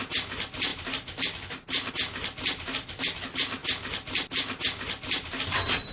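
Typewriter keystrokes clacking in a quick, even run of about five strokes a second, ending with a short high ring.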